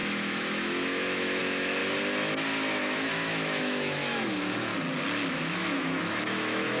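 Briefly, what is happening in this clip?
Modified pulling tractor's supercharged engines running at full throttle under load while dragging the weight-transfer sled.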